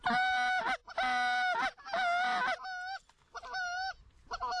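Canada goose honking loudly: three long drawn-out honks in quick succession in the first three seconds, then three shorter, choppier honks.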